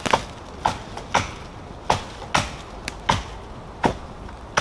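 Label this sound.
wood chopping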